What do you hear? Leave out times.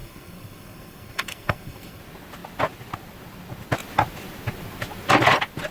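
Light clicks and knocks of small objects handled on a wooden desk: a pen, a ruler and makeup tubes being picked up and set down. A few scattered taps come first.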